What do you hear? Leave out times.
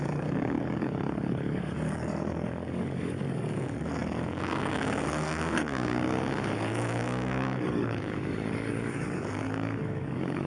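A group of dirt bike engines, with quads among them, running and revving as the machines ride past close by one after another.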